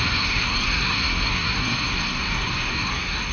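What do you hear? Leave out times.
Steady, faint background hiss with a low rumble underneath: forest air and recorder noise, with no distinct event.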